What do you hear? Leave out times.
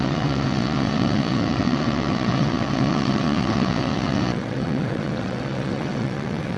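Steady drone of a boat's engine with wind and water noise.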